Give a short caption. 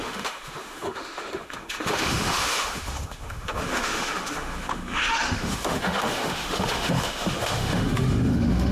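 A large carp, shot with a bowfishing arrow, thrashing and splashing at the water's surface as it is hauled to the side of an aluminium boat on the arrow line, with irregular bursts of splashing and some knocks.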